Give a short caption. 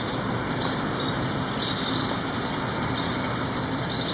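Small birds chirping in quick runs of short, high notes over a steady outdoor hum.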